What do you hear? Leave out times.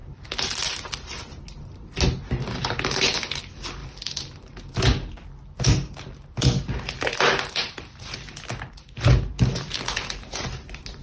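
Hands squeezing and pressing a thick slime mixed with clay, making sticky squelching and crackling sounds.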